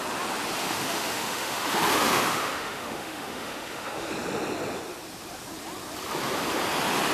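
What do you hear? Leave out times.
Small sea waves washing onto the beach.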